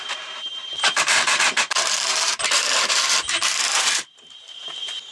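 Cordless driver driving a screw into the wooden side of a cabinet: a loud run of about three seconds, broken by two short pauses, that stops suddenly.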